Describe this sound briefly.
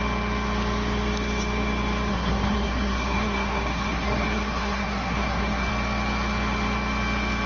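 Hensley Super Auger bulk feed trailer unloading feed: its auger and drive run steadily with an even low hum and a few constant whining tones, as the hopper runs low.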